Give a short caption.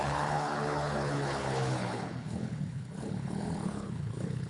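Small dirt bike engines running and being revved inside a large hall.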